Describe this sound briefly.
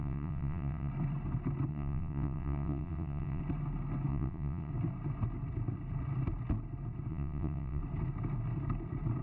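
Outboard motor of a RIB boat running steadily at speed through dense brash ice.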